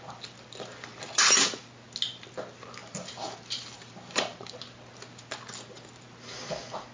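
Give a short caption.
Close-up eating sounds from picking apart a cooked lobster: scattered small clicks and cracks of shell being pulled and snapped, with soft chewing and mouth sounds. The cracks come in short clusters.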